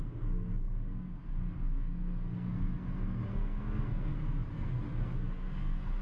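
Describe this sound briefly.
Mercedes-AMG A45's turbocharged four-cylinder engine pulling hard, its pitch climbing and dropping back several times.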